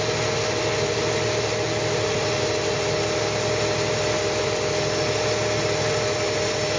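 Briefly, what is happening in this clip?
Band sawmill running, its blade sawing lengthwise through a large trembesi (rain tree) log: a loud, steady whine over machine noise.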